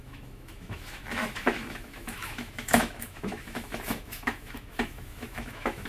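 Scattered small plastic clicks and taps from handling a KYT racing helmet's visor while a tear-off film is fitted onto it, with one sharper knock about three seconds in.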